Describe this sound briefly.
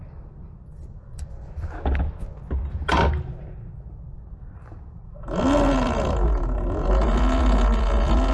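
Eride Pro SS electric dirt bike's motor and drivetrain whining under throttle, the whine rising and falling with speed over wind rumble on the microphone, in two runs with a short let-off between them; the rider wonders whether a damaged jackshaft is behind the drivetrain noise. Before the first run come a few sharp knocks.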